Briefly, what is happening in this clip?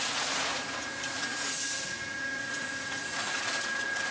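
McIntyre M20 can and metal baler running, its hydraulic drive making a steady high tone over a continuous noise.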